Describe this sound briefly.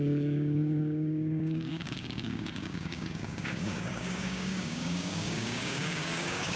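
Rally car engine revving hard as the car accelerates along a gravel stage, its pitch climbing in several steps through the gear changes.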